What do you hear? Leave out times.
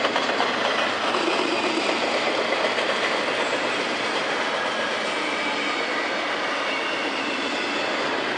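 Double-stack intermodal container train rolling past: a steady rumble and clatter of steel wheels on the rails, with faint wavering squeals from the wheels.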